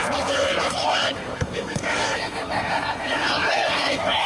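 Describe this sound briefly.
Overlapping high voices of players and sideline spectators calling and shouting during play, a babble without clear words.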